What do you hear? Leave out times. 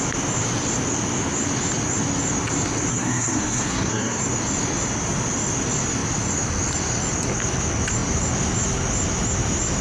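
Steady chorus of night insects such as crickets, a high, even, finely pulsing trill, over a low hiss, with a few faint sharp clicks.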